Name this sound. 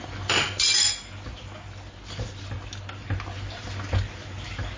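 pot and utensil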